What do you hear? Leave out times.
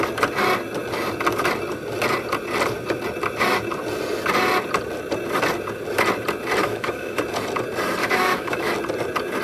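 A Cricut Explore cutting machine cutting a sheet of paper on its mat. The carriage motors whir in quick, irregular starts and stops as the blade head darts back and forth and the rollers shift the mat.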